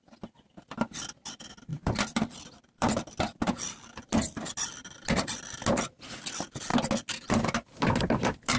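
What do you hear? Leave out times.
Thin tinplate from a mustard oil tin being bent and handled with pliers: irregular metallic clicks, clinks and crinkles.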